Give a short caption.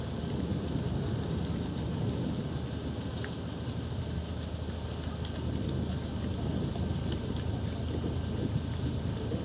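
Motorboat engine running steadily, with water rushing and splashing along the hull.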